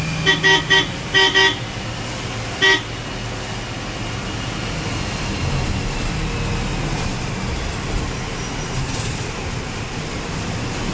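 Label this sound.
bus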